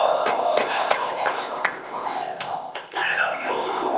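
Excited speaking voices with about five sharp handclaps in the first two seconds.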